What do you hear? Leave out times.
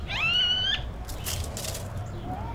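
Outdoor animal calls.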